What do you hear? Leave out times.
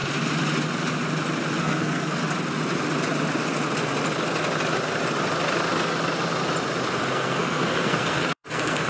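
Self-propelled combine harvester running steadily while it cuts standing wheat: a continuous engine drone with the whirring of its cutter header and threshing machinery.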